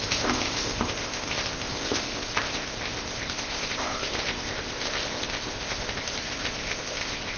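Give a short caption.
Boiled cluster beans frying in hot oil with onions in a non-stick kadai: a steady sizzle with fine crackling.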